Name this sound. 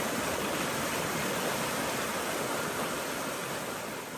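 river rapids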